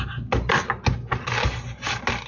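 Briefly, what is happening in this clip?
Clicks and snaps of a laptop's plastic bottom cover being pried off its palm rest with a plastic pry tool, with scraping along the seam and knocks as the laptop is handled and turned over.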